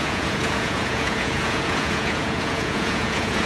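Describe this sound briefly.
Fully automatic horizontal hydraulic baling press running, giving a steady mechanical noise with a few steady tones in it.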